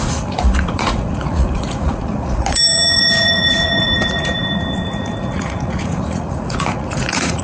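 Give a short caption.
A Shiba Inu eating from his bowl: crunching and chewing with scattered clicks.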